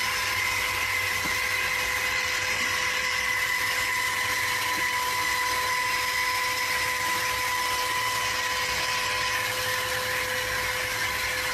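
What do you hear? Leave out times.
Electric motor of a LitterMaid self-cleaning litter box whirring as it drags its rake comb through the litter.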